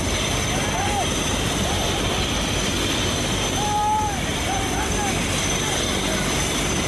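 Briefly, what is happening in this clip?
Helicopter running on the ground with its rotor turning: a loud, steady rush of noise with a steady high whine from the turbine, and scattered voices shouting over it.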